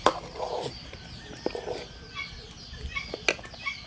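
Chickens clucking, with a few sharp knocks, the loudest about a quarter second in and another about three and a half seconds in.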